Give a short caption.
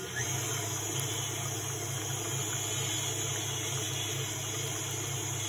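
KitchenAid stand mixer running, its wire whisk beating a liquid mix of hot water, sugar and instant coffee. The motor starts abruptly at the outset.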